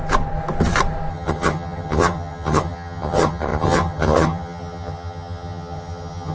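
Tacky adhesive side of a used magnetic build-plate sticker dabbed over and over on a glass print bed, snapping off the glass in sharp crackling ticks about twice a second as it picks up leftover glue residue; the ticks thin out and fade about halfway through. A steady low hum runs underneath.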